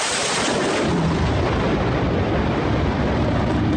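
F/A-18 Hornet fighter jet making a low pass: a loud jet roar with a hiss that peaks in the first second, then settles into a deep rumble as the jet moves away.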